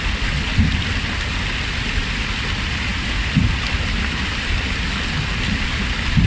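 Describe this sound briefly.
Water spilling down a stepped stone cascade fountain into a pool: a steady splashing rush, with a low rumble and a few brief bumps underneath.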